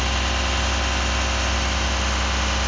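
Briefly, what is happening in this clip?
Diesel engine of a 2014 Genie Z-45/25J articulating boom lift running at a steady pace with a deep, even hum while the boom and jib are moved hydraulically.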